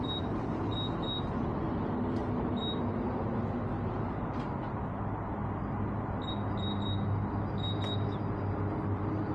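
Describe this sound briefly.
Vehicle engines and road traffic at a gas station, with a steady low hum throughout.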